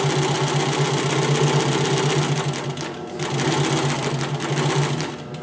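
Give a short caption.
Pfaff industrial sewing machine stitching, a rapid even mechanical beat, its motor fitted with a smaller pulley to slow the sewing speed.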